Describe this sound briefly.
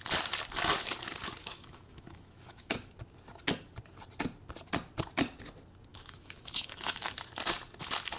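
Foil trading-card pack wrappers being torn open and crinkled by hand, in three long bursts, with scattered light clicks and taps from cards being handled in between.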